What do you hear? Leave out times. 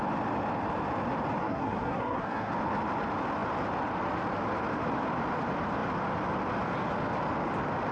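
Running noise of an MTR East Rail Line MLR electric train heard inside the passenger car while travelling between stations: a loud, steady, even noise that holds without rising or falling in pitch.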